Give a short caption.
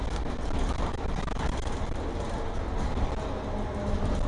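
Diesel engine of a Mercedes-Benz Citaro G C2 Euro 6 articulated bus idling while parked.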